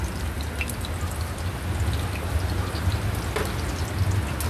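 Oil sizzling and crackling in a large cast-iron frying pan, with scattered small pops and one sharper pop about three and a half seconds in, over a low steady hum.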